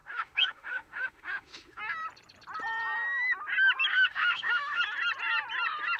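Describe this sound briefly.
A large flock of birds calling over one another in a dense, continuous chorus, opening with a short sharp call.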